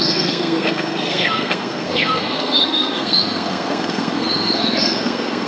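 Birds chirping: short high two-note calls repeat every second or two, with a few quick downward-sliding calls about one and a half seconds in, over a steady low background murmur.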